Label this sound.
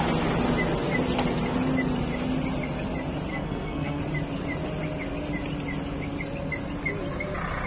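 backhoe loader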